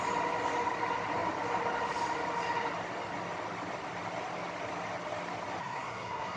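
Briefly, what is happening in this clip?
MTR M-Train electric multiple unit heard from inside the car while running, with a steady rumble of wheels and tunnel noise. Over it sits the car's traction howl (鬼叫) of steady whining tones.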